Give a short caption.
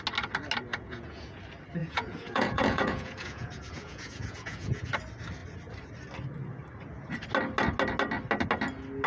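Clusters of sharp metal clicks and taps, with some scraping, from tools and parts handled on a truck's drum brake assembly.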